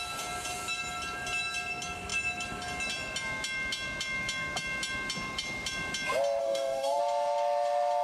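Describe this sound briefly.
Steam locomotive hissing steam while its whistle sounds.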